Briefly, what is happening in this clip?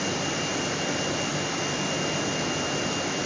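Steady running noise of a polyethylene pipe extrusion line: an even rushing hiss with a thin, high steady whine over it and a low hum beneath.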